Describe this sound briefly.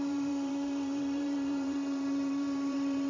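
CNC router spindle running at speed while its bit mills a clamped board.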